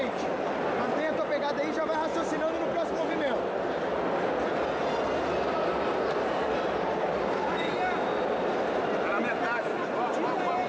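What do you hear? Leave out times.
A crowd of many overlapping voices shouting and talking in a large hall, loud and steady throughout.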